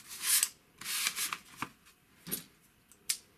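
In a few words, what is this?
ruler and plywood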